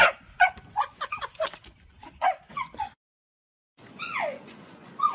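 Husky whining and yipping excitedly in a rapid string of short, rising-and-falling cries. The cries stop dead about three seconds in, and after a second of silence a dog gives a long falling whine.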